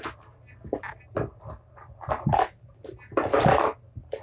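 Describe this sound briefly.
Kittens playing rough on a cardboard scratcher and a plastic ball-track toy: irregular scuffles, knocks and rustles.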